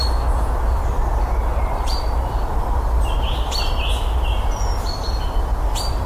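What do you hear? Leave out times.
Birds calling outdoors with short, scattered chirps and twitters, over a steady low background rumble.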